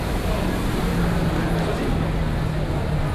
建國假日花市, Taipei City - Walking through the Flower Market
Flower Market, In the Viaduct below, Traffic noise
Taipei City, Taiwan, 27 June, 17:54